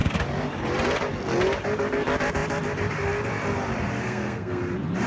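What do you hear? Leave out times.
Car engine revving hard at high rpm through a burnout, its pitch rising and falling, over the hiss of spinning, smoking tyres, with a few sharp cracks along the way.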